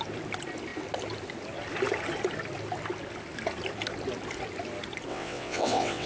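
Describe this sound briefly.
Small wind-driven waves lapping and splashing against shoreline rocks: irregular little slaps and gurgles.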